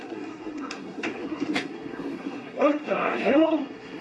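A glass salt shaker giving a few sharp clicks as it is handled and tossed. Near the end comes a short stretch of a person's voice without clear words, the loudest sound, over a steady low hum.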